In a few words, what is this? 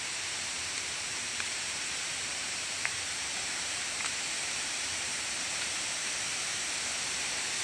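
waterfall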